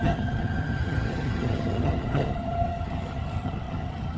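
ET127 series electric train pulling away, its wheels knocking over a rail joint in quick pairs, twice, as the bogies pass, over a rolling rumble and a whine that rises slowly in pitch as it gathers speed. The sound fades near the end as the train draws off.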